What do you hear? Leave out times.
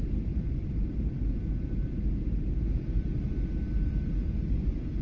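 Steady low rumble of engine and airflow noise inside the cabin of a Skymark Boeing 737-800, heard from a window seat over the wing during the approach descent.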